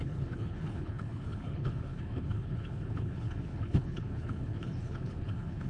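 Steady low rumble of a car's idling engine heard inside the cabin, with faint, regular light ticks about twice a second.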